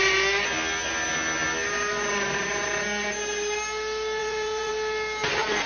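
Ryobi trim router cutting, its motor whining steadily with slight shifts in pitch as the load changes. Near the end the sound turns suddenly rougher and noisier.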